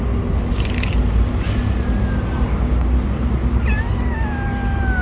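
Stray kittens meowing: a faint call about two seconds in, then a longer, clearer meow near the end that starts with a short high note and slides down in pitch. A steady low rumble runs underneath.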